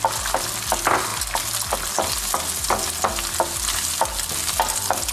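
Eggs sizzling in bacon grease in a nonstick pan while a wooden spatula scrambles them, scraping across the pan in quick regular strokes about three a second over a steady high sizzle.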